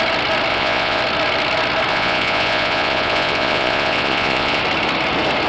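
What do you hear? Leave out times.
1956 Farmall Cub's four-cylinder flathead engine running steadily while the tractor is driven.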